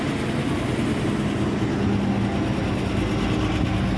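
Heavy truck engine running steadily close by: a continuous drone under a broad rushing noise, its hum dropping slightly in pitch about two seconds in.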